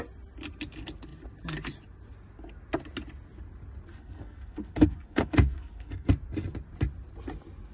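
Plastic and metal battery terminal clamps and cable connectors clicking and knocking as they are handled and pushed onto a van battery's posts. The clicks come irregularly, loudest and thickest about four and a half to six and a half seconds in.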